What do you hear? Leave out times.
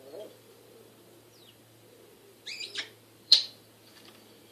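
African grey parrot making a string of short calls and whistles: a pair of high gliding notes.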